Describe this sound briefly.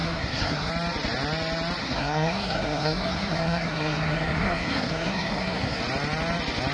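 Homemade circular saw running and cutting through wood.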